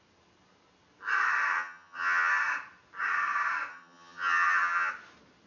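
Crow cawing: five loud, harsh caws, about one a second, starting about half a second in.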